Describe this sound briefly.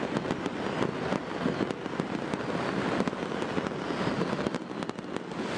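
Dense, unbroken crackling and popping of many fireworks and firecrackers going off all over a city, the individual bangs blurring together.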